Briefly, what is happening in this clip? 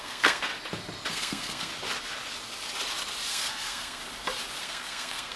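Paper tissue rubbing and rustling over the painted steel tank of an air compressor as it is wiped down, with a few light knocks and clicks.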